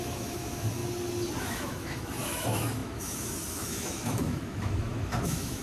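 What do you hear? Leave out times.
Haas VF4 CNC vertical mill machining a part under flood coolant: a steady hiss of coolant spray over the running spindle and cutting noise.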